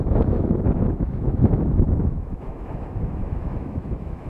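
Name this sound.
wind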